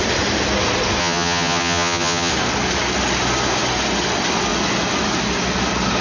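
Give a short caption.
Intermodal freight train's cars rolling steadily past below, wheels clattering on the rails.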